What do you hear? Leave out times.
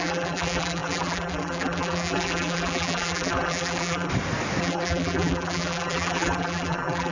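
Caterpillar hydraulic excavators working on a demolition site: a steady drone of engines and hydraulics.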